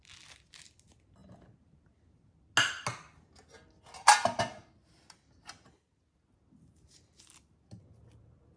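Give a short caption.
Citrus peel torn off by hand, soft tearing and rubbing, broken by a few sharp knocks and clatters as the fruit and tray are handled.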